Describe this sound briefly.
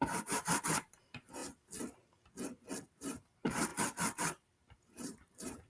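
A rubber brayer is rolled back and forth through tacky black printing ink on a carved vinyl linocut plate, laying down a thin, even coat before printing. It makes a run of short, noisy rolling strokes that come in bunches of several, with brief pauses between.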